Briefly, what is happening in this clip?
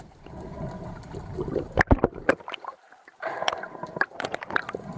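Sea water sloshing and gurgling, with scattered clicks and knocks.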